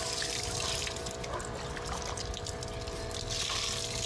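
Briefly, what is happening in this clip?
Water running from a hose onto a fine-mesh daphnia net and splashing onto wet ground, a steady rushing spray as the catch is rinsed down the net.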